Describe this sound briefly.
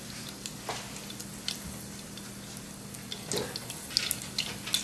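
Mustard seeds sizzling in hot oil in a stainless steel saucepan.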